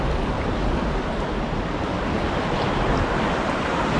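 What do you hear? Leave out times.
Sea swell washing and breaking along the foot of the cliffs and around the kayak, as a steady rushing noise.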